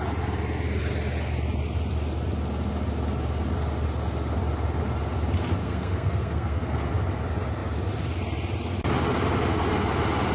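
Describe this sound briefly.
Engine of a walk-behind two-wheel tractor (power tiller) running steadily while it pulls a loaded trailer along a road.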